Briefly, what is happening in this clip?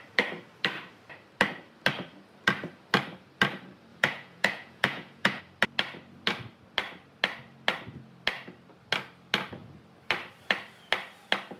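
Steady hand hammering on wood.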